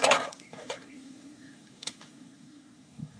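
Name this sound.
air rifle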